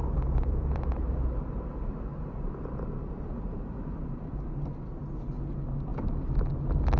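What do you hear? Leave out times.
Car driving, heard from inside the cabin: a steady low engine and road rumble that swells and eases with speed, with occasional light clicks.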